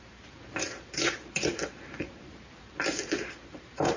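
Red plastic measuring spoon stirring and scraping cinnamon sugar in a small cup: a string of short, soft scrapes and taps, the loudest about four seconds in.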